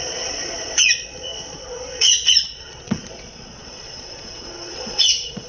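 Indian ringneck parakeet giving short, loud squawks that fall in pitch: one about a second in, two in quick succession a little after two seconds, and another near the end.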